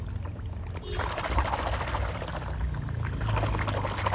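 Water splashing and pouring into a plastic basin of water as toy cars are rinsed by hand, starting about a second in and stopping near the end.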